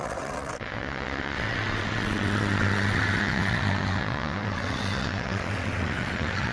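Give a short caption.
Road traffic noise: a steady low engine hum over a wash of road noise.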